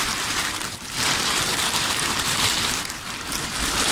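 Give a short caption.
Black plastic sheet crinkling and rustling as it is pulled off a tray of soil mix and bunched up, in irregular bursts with a few sharp crackles.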